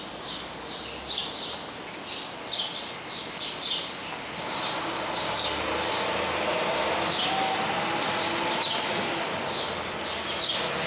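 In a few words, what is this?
bird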